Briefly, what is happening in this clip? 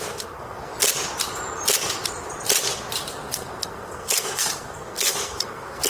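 Plastic-framed Tokyo Marui 1911-type gas blowback airsoft pistol firing on propane from an extended 40-round magazine.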